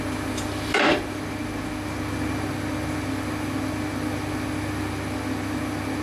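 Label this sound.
room tone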